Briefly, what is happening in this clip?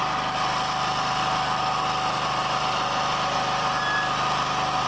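A BCS walk-behind tractor's small engine runs steadily, driving a Caravaggi straw chopper/blower.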